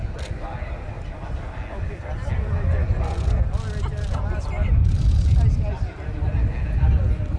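Indistinct voices of a small group of people talking among themselves, heavier in the middle, over a steady low rumble.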